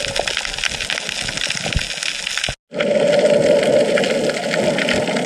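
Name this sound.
water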